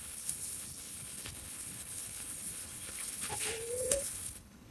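Handheld spray firework hissing steadily as it throws out sparks, stopping about four and a half seconds in as it burns out.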